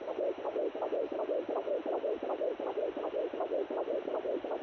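Fetal heartbeat at 12 weeks of pregnancy played through a pocket fetal Doppler's speaker: a fast, even run of whooshing pulses, about three a second, matching the 164 beats a minute on its display.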